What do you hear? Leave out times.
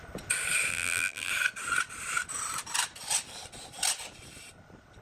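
Wood lathe running with a steady hum and thin whine.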